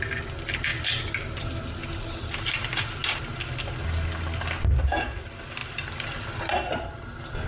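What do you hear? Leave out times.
Eggs being cracked into a ceramic frying pan and pans handled on a gas stove: scattered clicks and knocks of shell and cookware.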